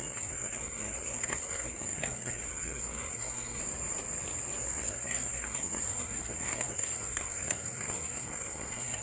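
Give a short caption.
Crickets trilling in one steady high-pitched tone, with faint scattered clicks and rustles of raccoons eating dry food close by.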